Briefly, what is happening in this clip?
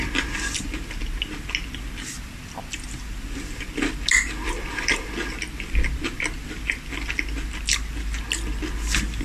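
A person chewing a mouthful of battered dill pickle fries.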